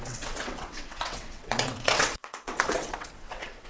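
Footsteps crunching over debris on a tunnel floor, irregular steps, with a brief sudden dropout a little past halfway.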